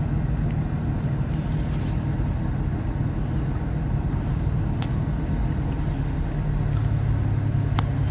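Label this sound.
rumble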